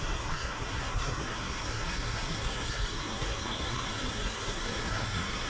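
A river rushing steadily over rocky rapids, a continuous hiss of whitewater, with wind buffeting the microphone.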